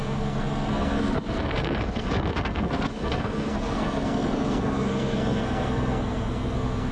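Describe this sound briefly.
Loaded diesel truck heard from inside the cab, its engine running on the Jake (engine compression) brake to hold it back down a steep hill.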